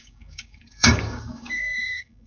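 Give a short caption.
Scattered light clicks and knocks of metal kitchen utensils being handled.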